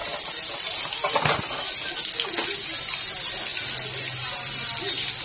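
Milkfish steaks frying in hot oil in a wok: a steady sizzle, with a few sharper crackles near the start and about one and a half seconds in.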